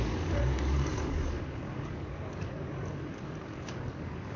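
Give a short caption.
Handling of a keypad mobile phone's plastic housing, LCD and battery as they are fitted back together, with a few sharp plastic clicks.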